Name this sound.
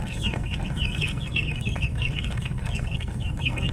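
chick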